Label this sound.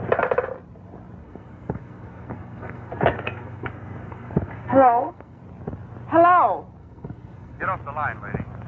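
soundtrack crackle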